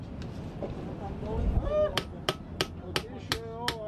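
Hammer blows on metal, fitting an inner CV joint onto a car's drive half-shaft: two strikes, a pause, then a quick run of blows about four a second.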